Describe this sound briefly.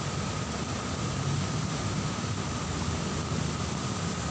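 Heavy rain falling on a wet city street, mixed with the steady noise of slow-moving traffic: car engines and tyres on wet tarmac.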